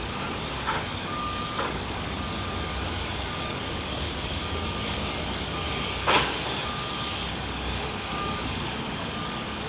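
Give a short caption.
Heavy construction machinery running.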